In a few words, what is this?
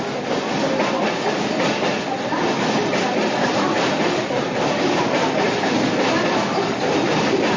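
train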